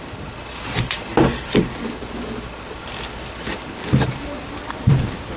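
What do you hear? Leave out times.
Scattered small metallic clicks, clinks and knocks of steel pins and trigger-group parts being handled and worked into an AR-15 lower receiver.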